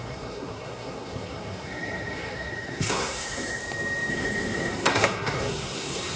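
Sliding doors of a Stockholm Metro C6 subway car starting to close: a steady high beep begins about two seconds in, a loud hiss starts suddenly a second later, and a clunk comes about five seconds in as the door panels move.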